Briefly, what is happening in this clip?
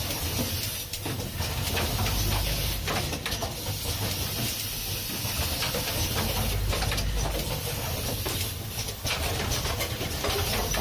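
Automatic rapid test kit assembly machine running.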